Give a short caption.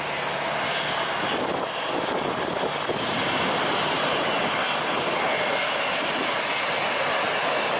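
Jet engines of a four-engined Boeing 747-400F freighter passing low on approach and landing.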